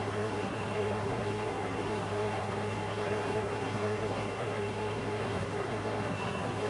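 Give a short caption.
Diesel engine of a Komatsu GD505A motor grader running at a steady, unchanging speed, heard close to its exhaust stack: a steady low hum with a faint high whine above it.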